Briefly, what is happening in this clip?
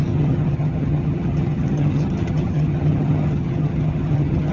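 Boeing 747-400 cabin noise in flight, heard from a window seat over the wing: a steady, deep rumble of engines and airflow that holds even throughout.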